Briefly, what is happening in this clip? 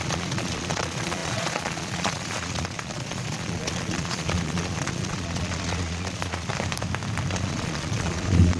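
Rain falling steadily on broad leaves, an even hiss dotted with many separate drop strikes.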